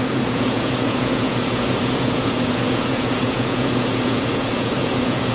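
Steady hum and fan-like hiss of running shop equipment, with a low electrical hum underneath.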